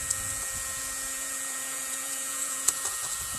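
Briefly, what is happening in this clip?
Black+Decker electric heat gun running on medium heat: a steady motor whine over a rush of blown air, with scattered clicks and scrapes of a scraper lifting old stickers off the hull.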